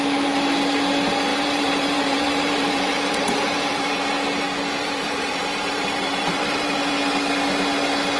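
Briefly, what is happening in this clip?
Ridgid power threading machine running steadily as its die head cuts threads on conduit.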